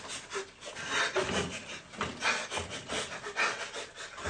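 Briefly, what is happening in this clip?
A man sobbing in grief, ragged gasping breaths coming in a quick, irregular stream.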